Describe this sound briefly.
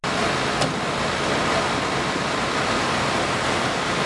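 Vehicle engines and wash-rack machinery running steadily, with a low, even drone.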